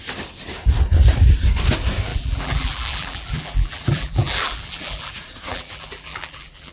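Paper towel rustling and rubbing against the sticky cut face of a halved jackfruit as it is wiped, with small handling knocks and bumps on a wooden cutting board.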